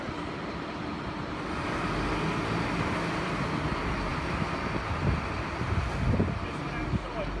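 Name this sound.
fire engine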